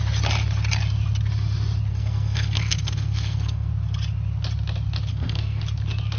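Scattered light metallic clinks and jingling as a stainless submersible well pump and its fittings are handled, with one sharper clink about two and a half seconds in, over a steady low hum.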